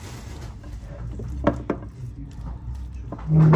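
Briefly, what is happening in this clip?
Hands rubbing salt and pepper into raw lamb shanks and turning them on a ceramic plate, with a few short knocks of meat against the plate, over a steady low hum.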